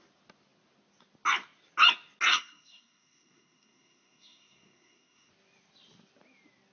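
A dog barks three times in quick succession, about half a second apart, starting about a second in. Afterwards only a few faint, short, high-pitched squeaks.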